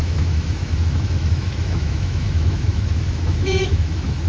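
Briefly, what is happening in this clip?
Steady low rumble of road and engine noise inside a car cabin.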